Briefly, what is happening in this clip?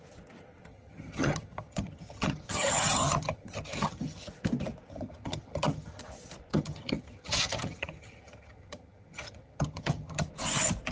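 Cardstock being cut on a Westcott Carbo Titanium sliding paper trimmer: a few short swishes of the blade carriage run along its rail.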